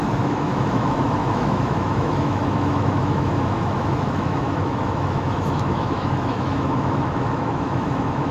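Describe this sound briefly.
Car driving at highway speed heard from inside the cabin: a steady drone of engine and tyre noise.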